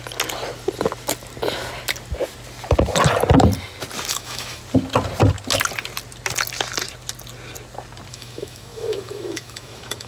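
Handling noise from a phone being moved and set down: irregular knocks, clicks and rustles, with a cluster of louder knocks in the middle, then a brief low hum near the end.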